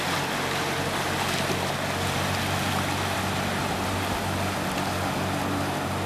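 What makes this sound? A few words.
jet ski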